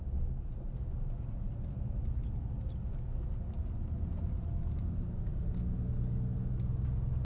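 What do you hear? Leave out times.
Steady low rumble of a moving coach heard from inside the passenger cabin: engine and road noise.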